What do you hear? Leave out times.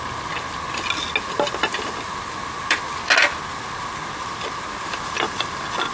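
Dry split wooden kindling sticks clacking together as they are handled and laid onto a small fire: a handful of sharp, separate knocks.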